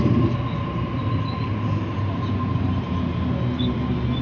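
Sydney Trains Waratah double-deck electric train pulling in at the platform: a steady electric whine over a low rolling rumble, a little louder at first.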